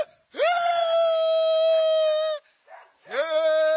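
A boy's voice holding two long, steady high notes in a sung wail. The first lasts about two seconds, and the second, lower one starts about three seconds in.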